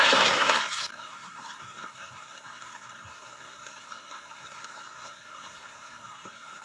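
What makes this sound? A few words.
water splashing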